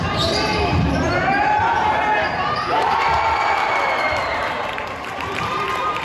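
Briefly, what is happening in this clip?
A basketball being dribbled on a hardwood gym floor during a game, with players' voices calling out throughout.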